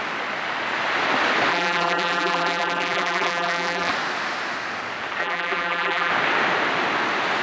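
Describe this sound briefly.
Sea surf breaking on a rocky shore.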